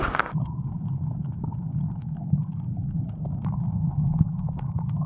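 A brief splash as the camera goes under the sea surface, then the muffled sound of being underwater: a steady low rumble with many small, scattered clicks.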